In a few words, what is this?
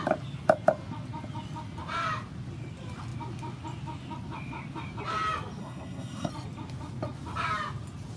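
rooster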